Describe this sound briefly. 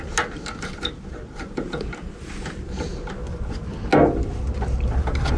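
Hands working wires and spade connectors at an HVAC unit's control board: scattered small clicks and rattles.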